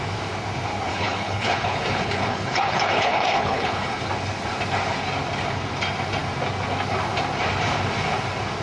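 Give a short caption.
Hydraulic excavators demolishing a building: their diesel engines run steadily while rubble and timber clatter and scrape under the buckets, with several sharp crashes.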